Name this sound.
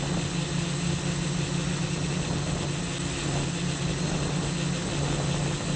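drone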